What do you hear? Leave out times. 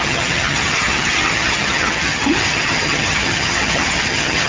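Steady rush of a shallow stream's flowing water.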